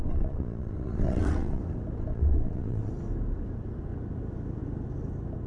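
Steady low road and engine rumble of a slow-moving vehicle in street traffic, with a brief louder rush of noise about one and a half seconds in.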